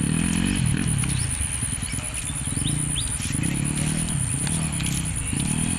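Dirt bike engine revving, its pitch rising and falling in repeated waves every second or two.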